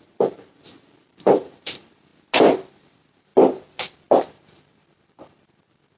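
Footsteps on a tile floor: about seven short thuds at uneven intervals.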